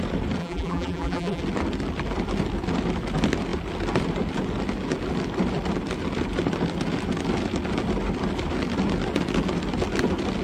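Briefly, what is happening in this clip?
Gentle rain falling on a car, heard from inside the cabin: a steady patter of drops on the roof, bonnet and windscreen, with many small single taps standing out.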